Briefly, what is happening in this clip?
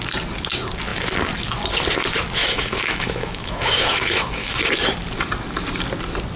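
Close-up crunching of corn on the cob as kernels are bitten off the cob and chewed, in irregular crisp bites.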